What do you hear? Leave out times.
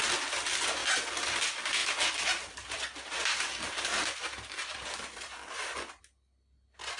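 Inflated latex modelling balloons being twisted and locked by hand: the rubber squeaks, rubs and crackles against itself.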